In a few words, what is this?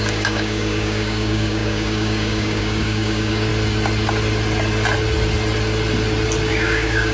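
hum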